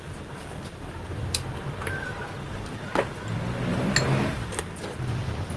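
Metal spoons clicking and scraping against plastic ice cream tubs, with sharp ticks scattered irregularly, about one a second.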